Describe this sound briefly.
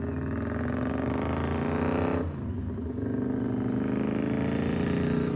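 Triumph America parallel-twin motorcycle with cocktail-shaker mufflers accelerating.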